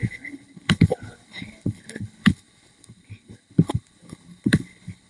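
Computer mouse clicking: about eight sharp, separate clicks, several in quick pairs, as code blocks are picked up and dropped.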